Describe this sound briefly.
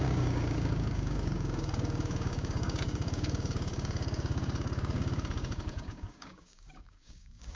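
Three-wheeler ATV's small engine running while being ridden, its pitch rising and falling with the throttle.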